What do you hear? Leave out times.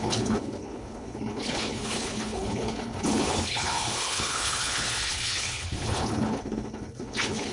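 Water poured from a cup into a stainless steel stockpot in several separate pours with pauses between them, adding water for the broth.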